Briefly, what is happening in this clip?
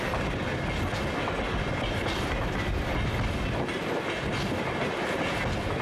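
Passenger train running along the track, a steady loud rumble with the clickety-clack of wheels over the rails.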